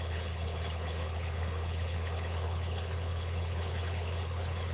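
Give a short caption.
Truck-mounted borewell drilling rig running steadily under load while drilling, its engine giving a deep, unchanging drone, mixed with the rush of the bore being flushed out around the drill pipe.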